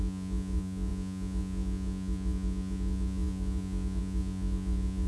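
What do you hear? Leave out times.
Steady electrical mains hum with hiss from the tail of an old VHS tape transfer playing a blank stretch.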